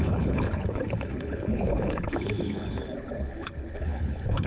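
Water gurgling and sloshing over a low rumble, with scattered small clicks and crackles.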